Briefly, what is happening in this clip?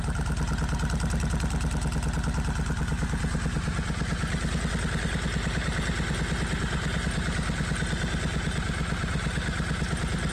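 Suzuki Marauder V-twin motorcycle engine idling steadily, with one of its two carburettors still out of adjustment.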